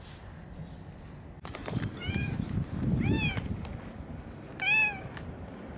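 An orange-and-white female cat meowing four times, short calls that rise and fall in pitch, starting about one and a half seconds in.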